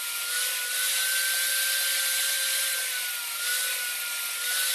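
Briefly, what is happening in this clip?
Angle grinder with a diamond grinding wheel running steadily, sharpening the teeth of a table saw blade.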